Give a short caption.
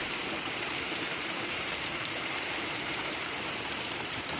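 Heavy hail mixed with rain pelting the metal bodywork of parked cars and the ground: a dense, steady hiss of falling water, with many small ticks of hailstones striking.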